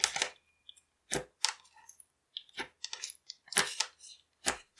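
Clear slime being folded and pressed by hand, giving irregular sticky crackles and pops as it stretches, tears and squishes together.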